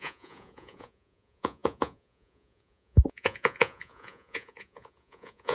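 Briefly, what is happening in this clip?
Miniature toy kitchen appliances and their packaging being unboxed and handled.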